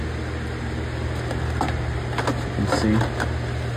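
A steady low mechanical hum with a few short, sharp clicks in the second half.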